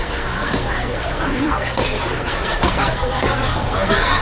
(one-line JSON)
{"title": "竹東中央市場, Zhudong Township - The sound of vendors", "date": "2017-01-17 11:18:00", "description": "Walking in the indoor and outdoor markets", "latitude": "24.74", "longitude": "121.09", "altitude": "123", "timezone": "GMT+1"}